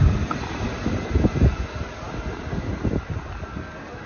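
City street noise: a steady low rumble with wind buffeting the microphone, and a few soft low thumps about one and a half and three seconds in.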